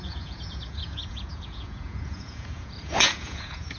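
A driver striking a teed golf ball: one sharp crack about three seconds in, the loudest sound, with birds chirping faintly in the first second and a half.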